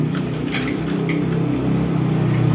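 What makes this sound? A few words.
metal detector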